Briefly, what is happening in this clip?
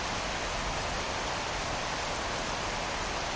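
Steady rain falling on trees and leafy shrubs, an even hiss with no breaks.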